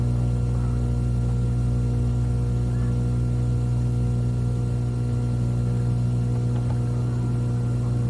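Steady low mains hum with a faint hiss under it, and nothing else clearly heard.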